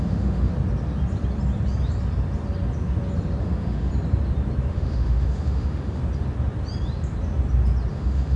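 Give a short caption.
Outdoor ambience.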